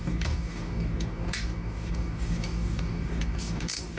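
Scattered light clicks and knocks of small screws and tools being handled on a workbench, louder near the end, over a steady low hum.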